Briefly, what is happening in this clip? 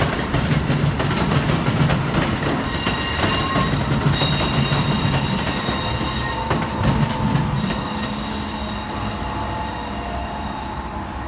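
Rail cars rolling by with steel wheels squealing on the rails.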